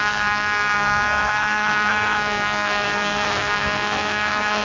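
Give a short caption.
DJI F450 quadcopter's four brushless motors and propellers running in a hover: a steady buzzing whine made of several tones that waver slightly in pitch.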